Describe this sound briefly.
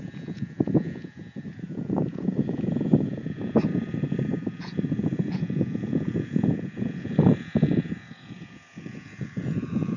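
Thin, steady whine of a radio-controlled Extra 260 model plane's motor.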